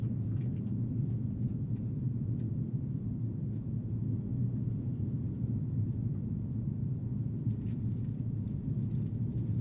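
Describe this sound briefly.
Steady low cabin noise of an Airbus A330-300 on descent, airflow and its Rolls-Royce Trent 772B engines heard from a window seat inside the cabin.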